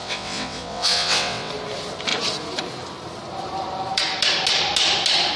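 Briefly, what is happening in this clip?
Plastic housing of a Canon imageRUNNER drum unit being handled and knocked.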